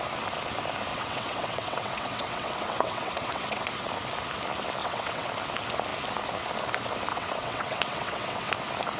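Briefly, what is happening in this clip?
Water boiling hard over a gas flame, bubbling steadily with many small pops and crackles.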